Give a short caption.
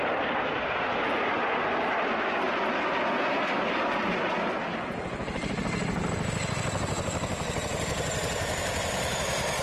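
Military helicopters and aircraft passing low one after another, among them a Eurocopter AS532 Cougar and a Boeing CH-47 Chinook. High turbine whines drop in pitch as they go by.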